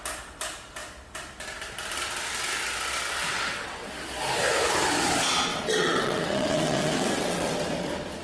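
Experimental percussion playing: a run of quick clicking taps, then a swelling rushing noise with a sweep in pitch, a single sharp strike about two-thirds through (the loudest moment), and a wash of sound that slowly fades.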